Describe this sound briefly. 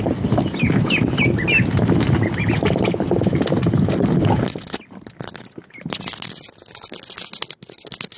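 Pekin ducklings peeping while they shuffle and scratch in wood-shaving bedding and brush against the microphone.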